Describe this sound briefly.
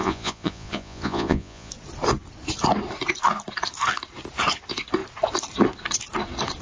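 Close-miked biting and chewing of wet chalk paste.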